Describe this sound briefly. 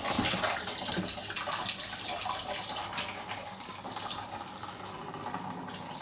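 Water splashing and dripping in a stainless steel kitchen sink as a wet cat's fur is washed and rinsed by hand, with many small irregular splashes.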